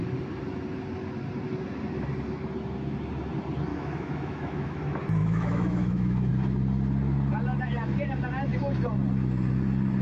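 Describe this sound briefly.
Heavy vehicles' diesel engines running at low speed through a tight hairpin bend.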